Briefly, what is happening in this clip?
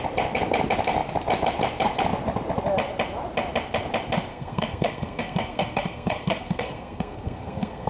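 Airsoft guns firing across the field.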